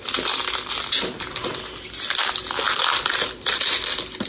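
Foil wrapper of a Pokémon trading card booster pack crinkling as it is handled and torn open, an irregular run of crackles.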